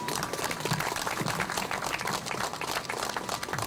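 Audience applause: many people clapping, swelling up about a quarter second in and continuing steadily.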